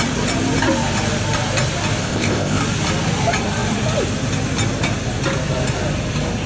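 Meat and vegetables sizzling on a steel teppanyaki griddle, a steady hiss, while metal spatulas scrape and clack against the hot plate in sharp, irregular clicks.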